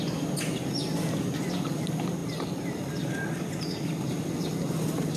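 Outdoor animal ambience: short high chirps and ticks, scattered irregularly, over a steady low hum.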